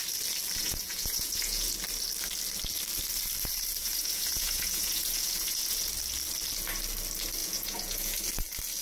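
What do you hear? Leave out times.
Green chillies, crushed garlic, cumin and mustard seeds sizzling in hot oil in a stainless steel pan, a steady frying hiss with occasional sharp clicks: the tempering stage of the dish.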